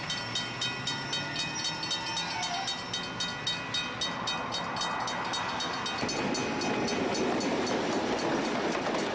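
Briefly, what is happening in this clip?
A freight train hauled by several New Zealand Railways DX- and DC-class diesel-electric locomotives passing close by, its engines running. The wheels click rhythmically over the rail joints.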